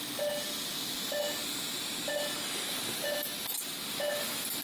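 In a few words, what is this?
patient monitor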